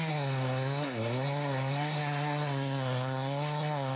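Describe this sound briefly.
New West 628 two-stroke chainsaw with a 24-inch bar at full throttle, cutting into the buttressed base of a sengon tree.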